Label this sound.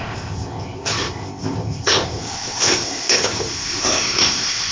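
stirring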